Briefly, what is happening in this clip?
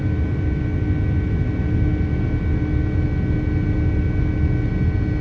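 Steady cabin noise of a Boeing 787 Dreamliner climbing after take-off.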